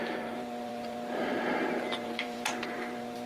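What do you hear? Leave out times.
Light scattered clicks and taps of small steel parts being handled and fitted: the dividing head's index plunger being oiled and put in place.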